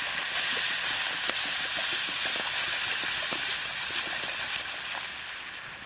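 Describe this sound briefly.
Snake meat and aromatics sizzling in a hot steel wok.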